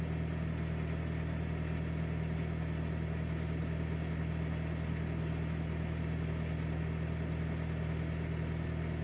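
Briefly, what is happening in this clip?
Bobcat skid-steer's engine running steadily with a low, even drone.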